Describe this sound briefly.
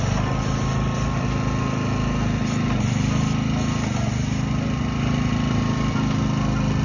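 Airless paint sprayer's pump running steadily, with short hissing bursts several times as the spray gun is triggered on and off, spraying paint through stencils.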